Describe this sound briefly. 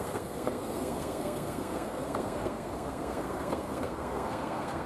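Px29-1704 narrow-gauge steam locomotive sounding its steam whistle.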